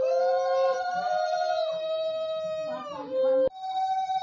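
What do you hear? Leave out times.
Conch shells (shankha) blown in long, steady held notes, two sounding together at slightly different pitches.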